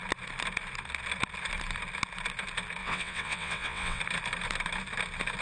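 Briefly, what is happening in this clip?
A vehicle driving through standing water on a rain-soaked road: a steady rush of tyre spray and water, with many small ticks of spray striking the camera.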